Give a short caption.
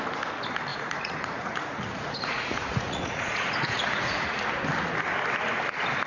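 Table tennis rally: a quick run of about a dozen sharp clicks.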